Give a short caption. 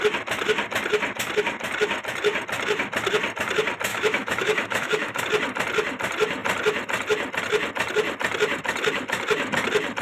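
Slow-running Mughal Sons (Daska) 20 BHP diesel oil engine, rated 275 rpm, belt-driving a flour chakki.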